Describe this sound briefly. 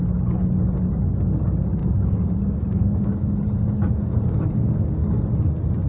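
Intercity bus's engine and road noise heard from inside the cabin while it cruises along a highway: a loud, steady low drone.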